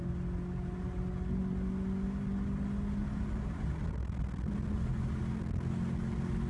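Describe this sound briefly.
2014 Chevrolet Camaro SS 1LE's V8 heard from inside the cabin, running hard on track.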